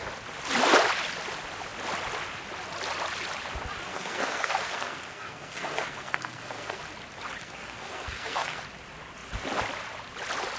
Duna River Beach ZOOM0002
beach, field-recording, Humans, Nature, Ocean, Peaceful, Peoples, River, sea, shore, soundscape, Spring, vast, water, waves, Wind